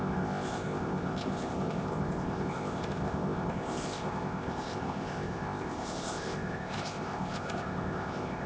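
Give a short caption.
Steady low hum of a parked car idling, heard from inside the cabin, with a few faint light rustles.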